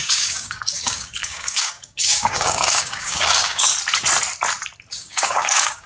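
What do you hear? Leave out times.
Dry leaf litter and undergrowth rustling and crackling in irregular bursts as macaques move and forage through it.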